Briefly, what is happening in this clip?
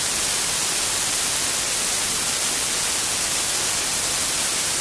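Static noise: a steady, loud hiss that is brightest in the treble, with no tones, beat or change.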